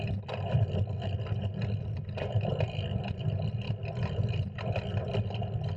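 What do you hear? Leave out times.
Steady rush of wind and tyre rumble picked up by a handlebar-mounted GoPro on a Bianchi Pista fixed-gear bicycle riding along a paved street. Frequent small clicks and rattles run through it.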